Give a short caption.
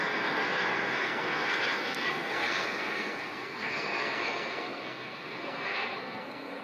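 Airbus A220-100 airliner on landing approach.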